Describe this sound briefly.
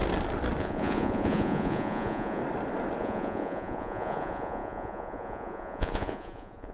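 Starship SN9 prototype hitting the landing pad and exploding.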